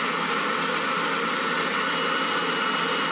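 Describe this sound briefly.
Commercial bakery dough mixer running steadily as it kneads a large batch of bread dough, a constant machine hum.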